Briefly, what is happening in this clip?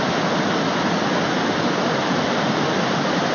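Steady rush of whitewater rapids, a swollen river churning and pouring over rocks.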